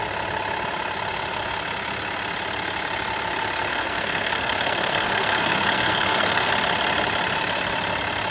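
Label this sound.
diesel truck engine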